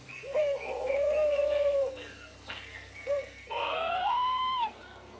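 Bird calls: long held notes that drop at the end, one right at the start and another about half a second in, then a higher call about three and a half seconds in that stops suddenly. Short higher chirps come in between, over a steady low hum.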